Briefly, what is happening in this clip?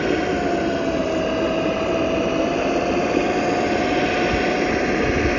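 Radio-controlled scale crawler trucks driving through muddy water.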